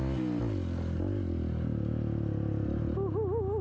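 Motorcycle engine heard from on the bike, revving up and then easing off about half a second in, then running steadily. A wavering, bleating call sounds over it near the end.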